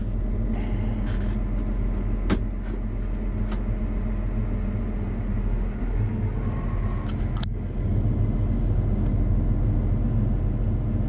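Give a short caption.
The 6.7-litre Cummins diesel engine of a Versatile Nemesis tractor running steadily, heard from inside the cab as the tractor drives.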